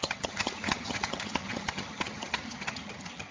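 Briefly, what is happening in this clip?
Audience applauding.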